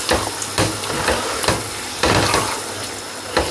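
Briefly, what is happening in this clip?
Wooden spatula stirring onions and tomatoes frying in oil in a pot.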